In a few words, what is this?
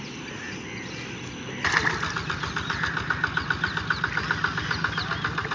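engine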